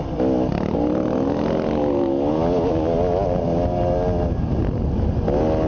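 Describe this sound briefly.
Dirt bike engine heard close from the rider's helmet, riding over sand dunes, its revs rising and falling over and over as the throttle is worked.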